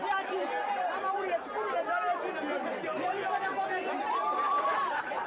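Several people talking at once, their voices overlapping in a continuous chatter.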